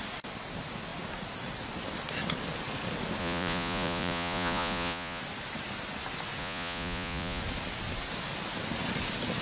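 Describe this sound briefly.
Outdoor ambience.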